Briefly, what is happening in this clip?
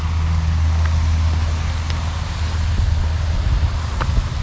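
Steady low rumble of road traffic, its pitch shifting a little as vehicles pass, with a few faint ticks.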